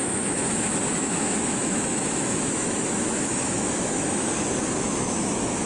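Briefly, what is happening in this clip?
Steady roar of ocean surf breaking on a beach, a continuous wash of noise whose tone changes abruptly several times.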